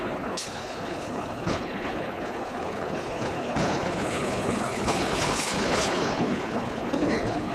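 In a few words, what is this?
beam engine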